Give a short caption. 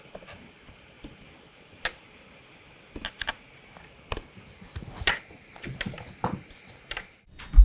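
Light keystrokes on a laptop keyboard.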